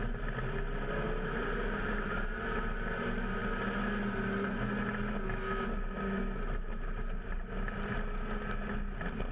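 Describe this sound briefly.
Mitsubishi Sigma production sedan's engine running hard under race load, heard through the car's own rear-facing onboard camera over wind and tyre noise.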